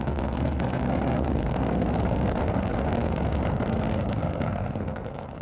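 Space Shuttle launch roar: a loud, steady rumble of the rocket engines and boosters that fades over the last second or so.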